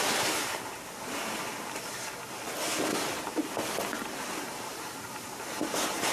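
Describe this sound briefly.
Clothing fabric rustling in several swells as a jacket is handled and put on.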